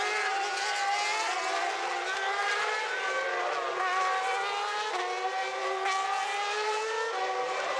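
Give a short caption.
Several 2010 Formula One cars with 2.4-litre V8 engines passing one after another, their high-pitched engine notes overlapping and rising and falling in pitch without a break.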